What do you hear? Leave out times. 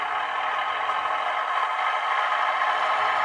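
Diesel railcar engine sound running steadily as the model Class 105 DMU moves off along the platform, growing slightly louder.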